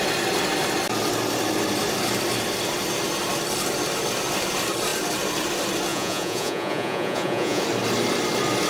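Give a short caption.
A tool abrading or cutting wood in one steady run.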